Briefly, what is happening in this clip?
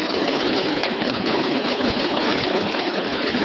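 Fireworks display firing a dense barrage: many bursts and crackle overlapping into one loud, unbroken din with no gaps between the bangs.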